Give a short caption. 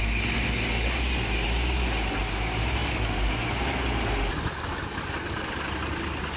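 Cat 312B hydraulic excavator's diesel engine working hard as it digs earth, with several sharp knocks from the bucket in the soil.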